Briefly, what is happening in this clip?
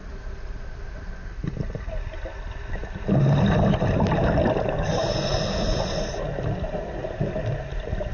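Low, steady underwater rumble of water moving against a camera's waterproof housing.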